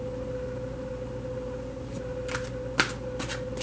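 Tarot cards being handled and shuffled: a few crisp clicks and snaps starting about halfway through, over a faint steady tone.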